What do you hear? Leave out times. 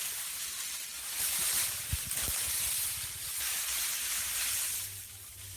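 Sharp snaps and crackles of footsteps on dry leaf litter and twigs.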